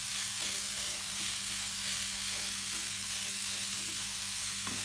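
Raw chicken mince frying in oil in a non-stick pan over a low flame, sizzling steadily as a spatula stirs it.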